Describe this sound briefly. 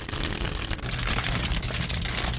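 Thin sheets being crumpled in several separate takes, a dense crackle of many small clicks, alternating between real recordings and physically simulated crumpling sounds. First a plastic shopping bag.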